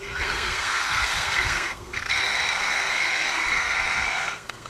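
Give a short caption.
Electric motor and gearbox of an RC scale off-road truck whining in repeated bursts of throttle, on and off about a dozen times, as it struggles through deep mud. Its tyres churn and splash muddy water.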